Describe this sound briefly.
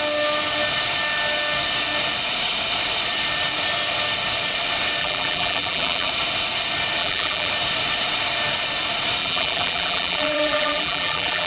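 CNC router spindle running at high speed while its bit carves a relief pattern into a wooden board, giving a steady high-pitched whine and hiss of cutting. A lower tone comes and goes in short stretches several times.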